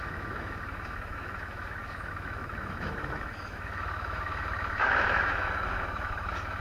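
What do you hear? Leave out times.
Ursus C-360-3P tractor's four-cylinder diesel running steadily under load while pulling a small square baler through wheat straw.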